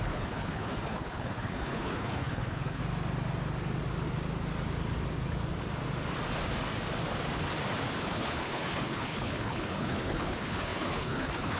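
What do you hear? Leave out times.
Floodwater rushing steadily in a loud, even wash of noise.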